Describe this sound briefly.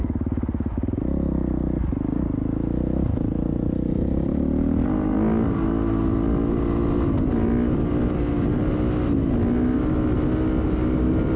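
Dirt bike engine under throttle.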